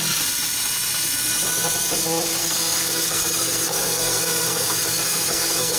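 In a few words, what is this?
toy motor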